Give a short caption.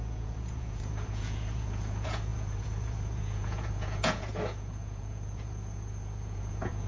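Kubota tractor's diesel engine running steadily as its backhoe bucket shoves a heavy steel crawler winch onto a loaded trailer. There are a few sharp metal knocks.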